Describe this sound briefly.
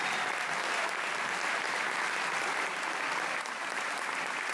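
Audience applauding: steady, dense clapping.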